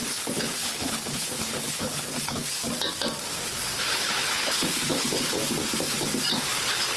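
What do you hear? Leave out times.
Food sizzling as it is stir-fried in a wok, with a metal ladle scraping and clattering against the pan.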